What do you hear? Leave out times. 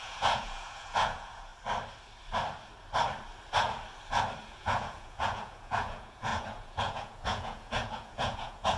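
GWR 'Castle' class 4-6-0 steam locomotive No. 7029 Clun Castle getting away with a train.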